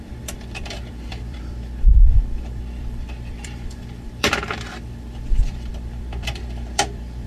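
Small metallic clicks and clinks of needle-nose pliers and wire being worked inside a steel amplifier chassis, with a low thump about one and a half seconds in and a louder clatter about four seconds in, over a faint steady hum.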